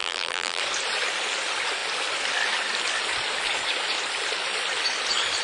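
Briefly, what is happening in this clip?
Steady rushing, splashing water like a stream or pool water feature running.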